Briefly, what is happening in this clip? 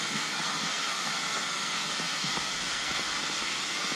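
Waterfall cascading over rocks into a pool: a steady, even rush of falling water.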